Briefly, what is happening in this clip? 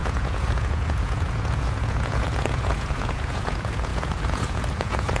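Steady light rain falling, with scattered small drop ticks, over a low wind rumble on the microphone.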